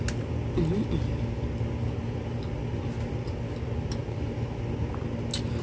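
A person chewing a bite of lettuce wrap with the mouth closed, with a few sharp mouth clicks and one short hum about a second in, over a steady low background rumble.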